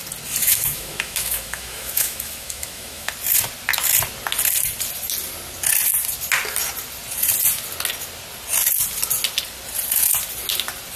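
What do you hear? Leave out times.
Pocket knife blade shaving slivers off a block of Eastern white pine: short, crisp slicing cuts in irregular runs of a few strokes, with pauses between runs.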